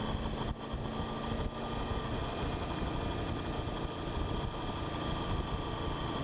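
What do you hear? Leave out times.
Motorcycle engine running on the move, heard through heavy wind rush on a bike-mounted camera's microphone. Its note rises and falls a few times.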